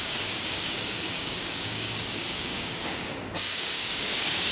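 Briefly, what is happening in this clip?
Air suspension letting out compressed air as the car lowers.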